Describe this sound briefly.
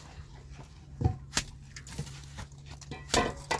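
Irregular knocks and clinks with rustling between them, as of things being handled, over a low steady hum.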